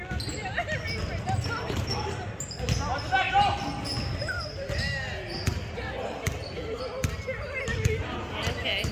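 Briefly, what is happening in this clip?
Basketball bouncing and dribbling on a hardwood gym court during a game, with players' voices echoing around the large hall.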